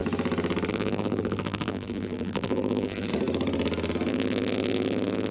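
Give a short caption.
Red MV Agusta motorcycle's engine running loudly.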